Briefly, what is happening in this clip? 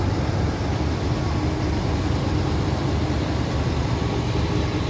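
Machinery of a multi-wagon railway drain-servicing maintenance train running steadily, a continuous loud low drone.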